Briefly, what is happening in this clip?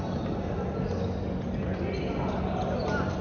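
Badminton play echoing in a large indoor hall: repeated sharp racket hits on the shuttlecock, a few short squeaks of court shoes on the floor, and a background hubbub of players' voices.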